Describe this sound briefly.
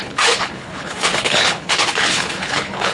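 A long latex modelling balloon squeaking and creaking as it is twisted into four-finger bubbles and the bubbles are locked together, in many short, irregular squeaks.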